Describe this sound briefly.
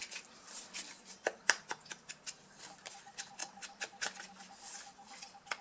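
Kraft cardstock strip being distressed along its edges with a small hand tool to make it look aged: a run of quick, scratchy scraping strokes on the paper, ending with a sharp click.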